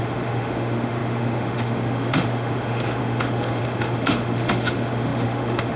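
Small screw and screwdriver clicking against the metal frame of an iBook G4 laptop during reassembly: a few sharp clicks, the loudest about a third of the way in and another a little past halfway, with lighter ticks between, over a steady low hum.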